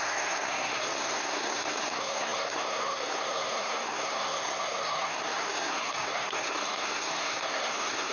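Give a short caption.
Steady, high-pitched chorus of insects such as crickets.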